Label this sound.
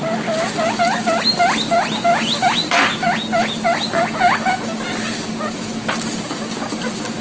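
guinea pig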